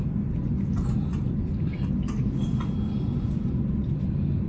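Soup being stirred with a spatula in a large stainless-steel stockpot: soft squishing with scattered light scrapes and clicks against the pot, over a steady low hum.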